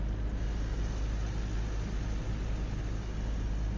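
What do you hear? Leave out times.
SML Isuzu Samrat GS tipper truck driving on a highway: the diesel engine runs steadily under a steady rush of tyre and road noise.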